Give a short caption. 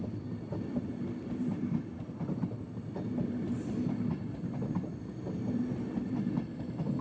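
ÖBB Railjet train rolling past on the platform track.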